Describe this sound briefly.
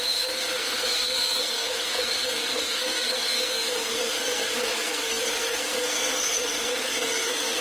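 Ridgid R8604B 18-volt cordless compact band saw, with a brushed motor, running steadily as its blade cuts down through thick metal stock.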